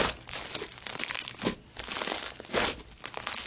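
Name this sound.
slime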